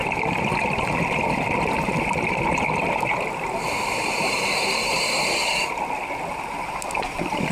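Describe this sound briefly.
Scuba regulator breathing heard underwater.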